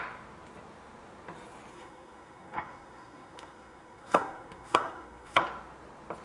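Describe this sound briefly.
Knife slicing peeled garlic cloves on a wooden cutting board.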